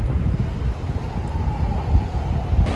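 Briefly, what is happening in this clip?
Street ambience: a steady rumble of traffic with wind buffeting the microphone.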